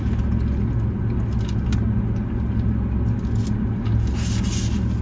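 A car engine running, a steady low rumble, with a few faint small clicks.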